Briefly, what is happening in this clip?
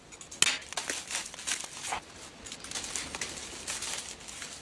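Foam packing sheets and plastic wrap being cut with a utility knife, torn off and crumpled away from steel dolly parts, in irregular rustling bursts with a few sharp clicks and knocks of metal parts being handled.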